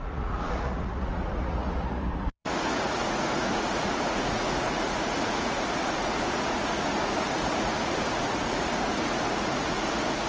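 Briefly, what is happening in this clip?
Skeena River in flood, fast water rushing past a bridge pier: a loud, steady rush.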